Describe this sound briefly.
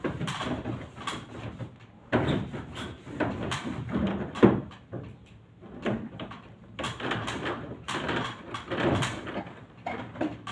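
Irregular clicks, knocks and rustling from hands working at the plastic casing and drain port of a wall-mounted split-type air conditioner's indoor unit, with a cloth held against it.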